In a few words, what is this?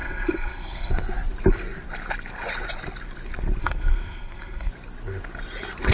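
water splashing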